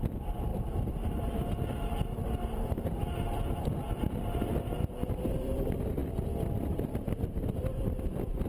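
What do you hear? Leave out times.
BMW Z4 M Coupe's 3.2-litre straight-six engine heard from inside the cabin while the car is driven hard on a track lap. Its pitch climbs and drops again and again with throttle and gear changes, over a dense rumble of road and wind noise.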